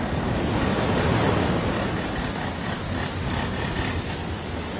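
Sea waves washing up onto a sand-and-pebble beach: a steady rushing that swells about a second in and then eases off.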